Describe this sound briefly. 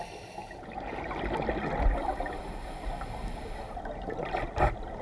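Underwater sound through a camera housing: a steady muffled water noise.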